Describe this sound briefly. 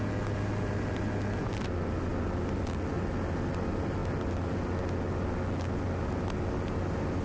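Sport motorcycles running flat out at about 165–175 km/h, engine held at high revs in top gear under heavy wind rush. The Yamaha R3's 321cc parallel-twin comes first.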